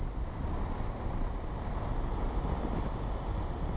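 BMW motorcycle under way: steady wind rush over the microphone with engine and road noise underneath, strongest low down and even throughout.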